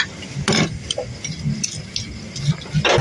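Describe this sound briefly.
Chopsticks tapping and clinking against a small ceramic dipping bowl and china plates.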